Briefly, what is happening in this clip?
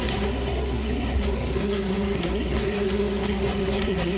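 On board a Volvo 7900A Hybrid articulated city bus: a steady whine from the running bus.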